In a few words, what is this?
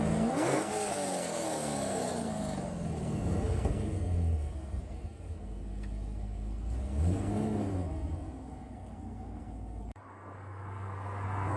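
car engine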